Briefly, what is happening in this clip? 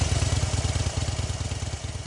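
Motorcycle engine running just after starting.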